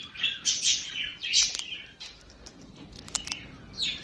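Hamster nibbling a crunchy Goldfish cheese cracker: faint crunches and clicks in short bursts, with a lull of about a second and a half in the middle.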